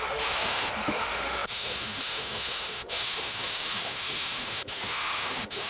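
Airbrush spraying metallic paint through a mesh screen onto a crankbait body to lay down a scale pattern: a steady hiss in several spurts, with short breaks where the trigger is let off.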